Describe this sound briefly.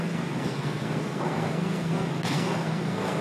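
A basketball dribbled on a concrete court: separate bounces at uneven spacing, sometimes two close together.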